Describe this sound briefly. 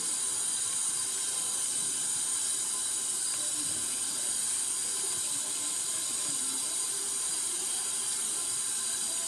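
Kitchen tap running steadily into a stainless steel sink, the water splashing over seafood being rinsed by hand in a plastic colander.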